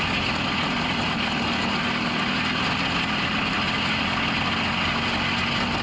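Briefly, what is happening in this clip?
Box stock micro sprint car's motorcycle engine running hard at racing speed, heard up close from the car. Its pitch stays high and steady, rising and dipping slightly with the throttle through the turns.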